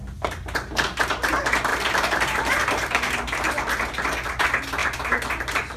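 Audience applauding, starting about half a second in and stopping just before the end.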